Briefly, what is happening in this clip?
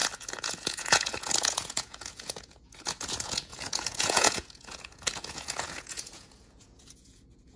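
Hands handling a stack of trading cards and their pack wrappers, rustling and shuffling in irregular bursts with scattered sharp clicks.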